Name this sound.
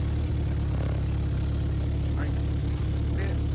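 motorcycle engine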